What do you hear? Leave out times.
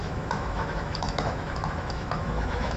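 About a dozen faint, irregular clicks and taps of a stylus on a writing surface as words are handwritten, over a quiet room.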